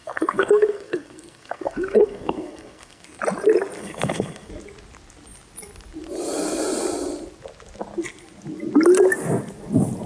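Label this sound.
person blowing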